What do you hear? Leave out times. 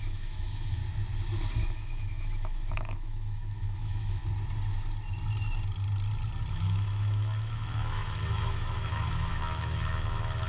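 Light aircraft's piston engines and propellers running at low taxi power, engine speed rising and falling several times as the plane taxis and turns.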